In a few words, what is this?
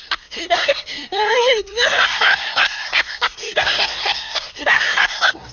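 laughter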